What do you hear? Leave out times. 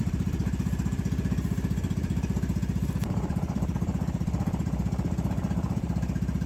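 A small engine running steadily at close range with a fast, even pulse.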